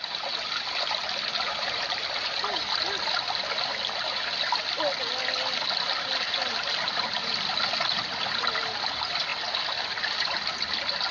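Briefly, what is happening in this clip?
Shallow forest stream trickling and babbling over stones, a steady flow of water.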